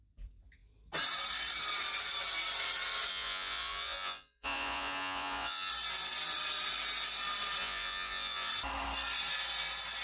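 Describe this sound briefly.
Circular saw running along a guide rail, cutting plywood.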